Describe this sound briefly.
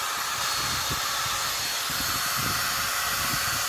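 Makita RT0700 trimmer's electric motor running steadily at full speed with a whine.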